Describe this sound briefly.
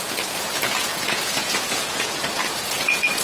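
Steady background hiss.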